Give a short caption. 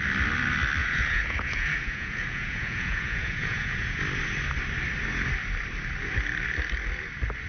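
Onboard action-camera audio of a motocross dirt bike racing: the engine running hard, mostly buried under heavy wind buffeting on the microphone, with frequent sharp clicks and knocks throughout.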